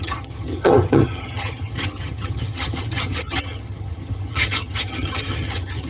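A 1-inch flat watercolour brush being worked in a plastic palette and over paper, making soft scrubbing and rubbing strokes. There are two knocks about half a second in.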